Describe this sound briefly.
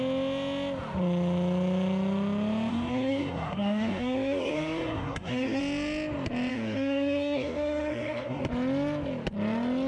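Infiniti G35's V6 revving hard while the car drifts on wet pavement.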